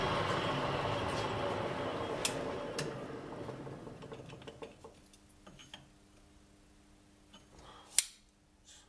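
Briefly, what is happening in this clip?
Warco WMT800 lathe-mill combination machine running while a tool bores a counterbore in an aluminium billet.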